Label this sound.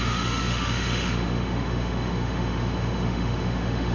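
linear actuator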